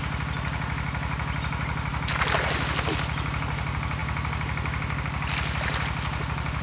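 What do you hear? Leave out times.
A steady, low, rapidly pulsing mechanical drone, like a small engine running, with a thin high whine over it and a few sharp clicks.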